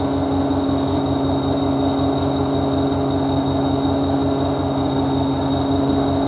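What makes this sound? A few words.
diesel train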